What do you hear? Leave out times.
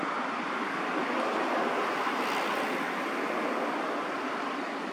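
Steady rushing outdoor background noise, even and unbroken, with no distinct events standing out.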